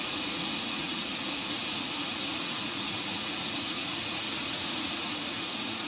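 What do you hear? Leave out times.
Gas venting from the Terran 1 rocket on its pad while its cryogenic propellant tanks are topped off.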